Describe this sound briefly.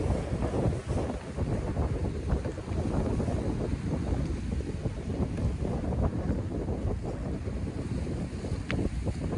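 Wind buffeting the microphone in gusts, with rough surf washing against the seawall underneath.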